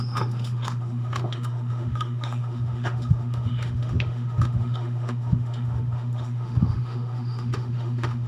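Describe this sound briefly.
Crisp crackling and clicking of deep-fried pork skin being broken apart by hand, with small knocks of handling at the plate, over a steady low hum.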